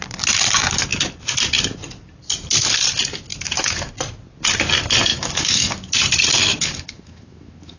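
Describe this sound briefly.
Die-cast toy cars clinking and clattering against each other as a hand rummages through a pile of them, in irregular bursts with short pauses between.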